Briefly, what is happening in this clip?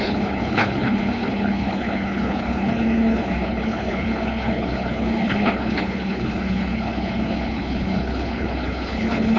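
Diesel engine of a John Deere 495D wheeled excavator running steadily under hydraulic load as the arm digs and swings, with a shifting hydraulic whine.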